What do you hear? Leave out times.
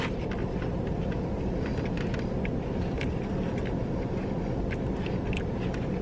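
Steady low rumble inside a car's cabin, with scattered small scrapes and clicks of hands picking through a takeout food box.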